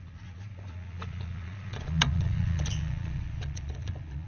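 A car engine idling steadily, growing louder for a second or so about two seconds in. Over it come a few light metallic clicks of a combination wrench working the 12 mm lock nut on the clutch pedal adjuster.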